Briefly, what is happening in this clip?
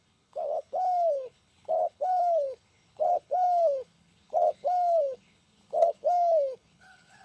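Spotted dove (tekukur) cooing.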